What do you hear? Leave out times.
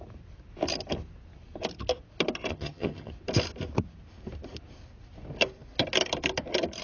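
Ratchet wrench on a socket extension tightening the screws of an accelerator pedal bracket. It clicks in irregular runs of quick ratcheting clicks, with short pauses between strokes.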